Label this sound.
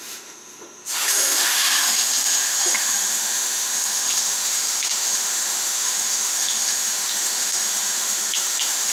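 faucet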